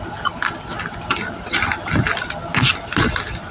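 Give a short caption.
A person chewing a mouthful of food close to the microphone.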